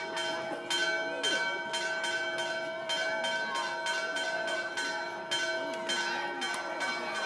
Largo de São Gonçalinho, Aveiro, Portugal - Chuva de cavacas e sinos
Chuva de cavacas e sinos nas Festas de S. Gonçalinho